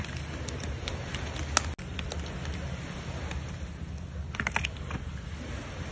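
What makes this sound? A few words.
motor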